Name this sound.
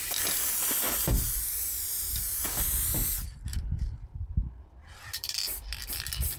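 aerosol spray can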